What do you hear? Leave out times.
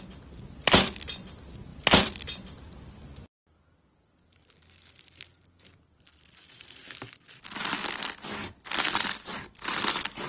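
Slime squeezed and kneaded by hand. Three sharp crackles come from a gold glitter-coated slime ball squeezed in one hand.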